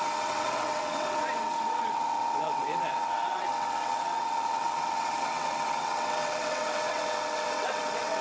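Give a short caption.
A 150 kW Canyon Hydro Pelton turbine and its generator running: a steady machine whine made of several held tones over a hiss, even in level throughout.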